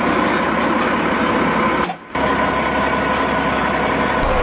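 Case IH farm tractor's diesel engine idling steadily, briefly cut about two seconds in and running louder and deeper near the end.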